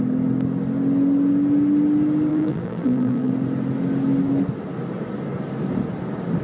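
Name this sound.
car engine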